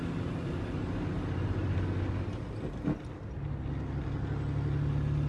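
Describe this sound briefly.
Heavy truck's diesel engine running under way, heard from inside the cab.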